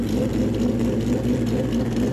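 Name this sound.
motorcycle engine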